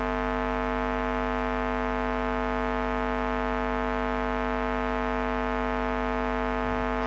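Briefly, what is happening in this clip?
Sound-system hum: a steady, unchanging electrical drone with a low mains hum beneath it, coming through the PA in a pause in the recitation.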